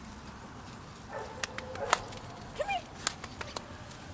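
A dog whining twice: a short held whine, then a brief rising-and-falling whimper, with a few sharp clicks in between.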